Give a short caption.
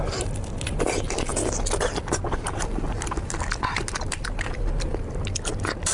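Close-miked eating of large prawns: shells cracking and being peeled off by hand, with biting, chewing and wet mouth noises. Many small irregular crackles and clicks throughout.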